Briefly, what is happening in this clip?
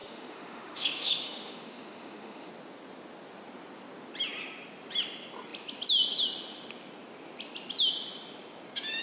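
Several songbirds singing and chirping.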